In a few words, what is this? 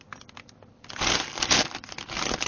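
plastic bag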